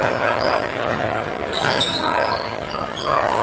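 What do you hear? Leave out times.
Live basketball game sound echoing in a gymnasium: a ball dribbling on the hardwood floor under the voices of players and spectators. There are a few brief drop-outs where separate clips are joined.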